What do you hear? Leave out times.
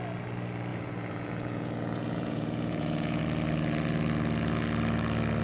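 Motorboat engines running steadily as boats pass close by.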